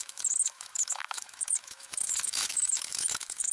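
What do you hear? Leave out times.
Interlocking foam play-mat tiles being handled and fitted together: many short, high squeaks of foam rubbing on foam, with light clicks and knocks throughout.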